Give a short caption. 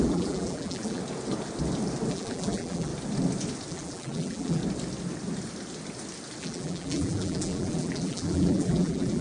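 Heavy thunderstorm rain pouring steadily.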